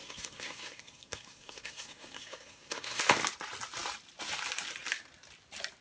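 White plastic postal mailer being torn open and crinkled by hand, in irregular bursts of crackling, the loudest about three seconds in.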